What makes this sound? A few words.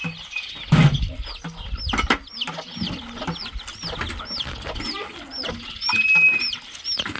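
chicken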